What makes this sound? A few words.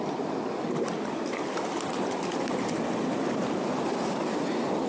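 surf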